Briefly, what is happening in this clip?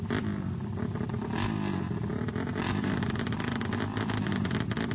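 Two small motorcycle engines running at a drag-race start line, blipped and revved over and over.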